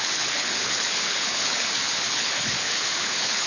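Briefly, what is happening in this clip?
Heavy thunderstorm rain pouring steadily, an even hiss.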